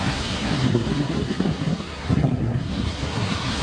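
Wind buffeting the microphone in irregular low gusts, over a steady background noise.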